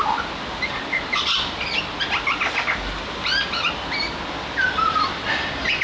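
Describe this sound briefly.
Australian butcherbird singing a long, varied run of short whistled notes and rising and falling glides.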